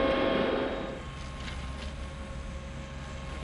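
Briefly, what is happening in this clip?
ASV RT40 compact track loader's diesel engine running under load with a steady whine, while its hydraulic Harley rake churns through dry soil.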